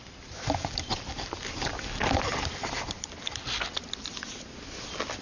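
Fabric sleeve brushing and rubbing over a chest-mounted action camera, with scattered clicks and knocks of handling noise, loudest in a rustling burst about two seconds in.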